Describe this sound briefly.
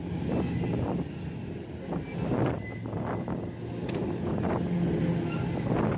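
A fairground ride running, heard from on board one of its cars: a steady, loud rumble and rattle of the moving ride, with a few short knocks along the way.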